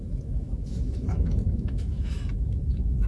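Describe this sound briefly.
Steady low hum inside a car cabin, with a few faint clicks and handling noises.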